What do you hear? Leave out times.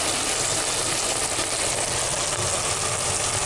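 Sliced carrots, onion and green chilli peppers sizzling in olive oil in a pot: a steady frying hiss. A low steady hum runs underneath.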